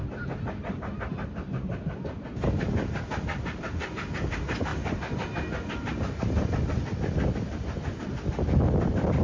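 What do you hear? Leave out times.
Steam-hauled passenger train heard from an open carriage window.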